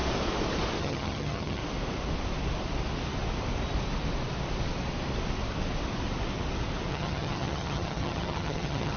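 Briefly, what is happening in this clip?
Mountain stream rushing over boulders and small waterfalls: a loud, steady, unbroken wash of water.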